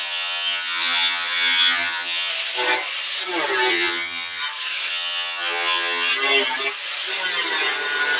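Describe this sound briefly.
Angle grinder with a cutting disc cutting sheet steel.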